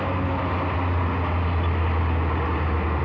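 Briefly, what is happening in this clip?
Steady outdoor traffic and street noise picked up by a microphone outside a window.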